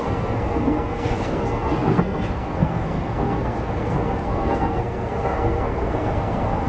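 Ride noise heard from inside an E233-series electric commuter train running along the track: a steady rumble of wheels on rail with a faint steady hum and a few short clacks.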